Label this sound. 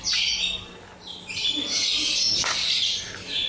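lovebird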